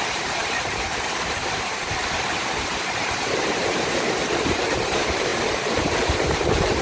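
Wind buffeting the microphone over the steady wash of surf, the gusts growing stronger in the second half.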